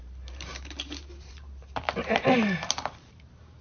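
Light clicks and rattles of small metal e-cigarette batteries and parts being handled on a tabletop, with a brief murmured voice about halfway through.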